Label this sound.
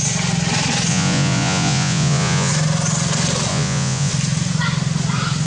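vehicle engine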